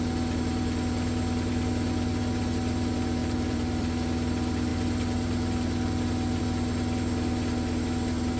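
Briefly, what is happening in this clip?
Hoover Nextra top-loading washing machine in a high-speed spin: a steady motor whine over a low drum hum, its pitch holding constant throughout.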